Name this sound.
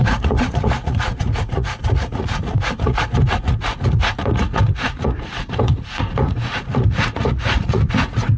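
plumbing fittings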